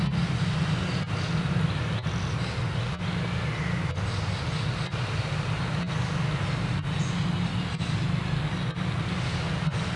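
Steady low rumble with a faint hiss over it, unchanging throughout.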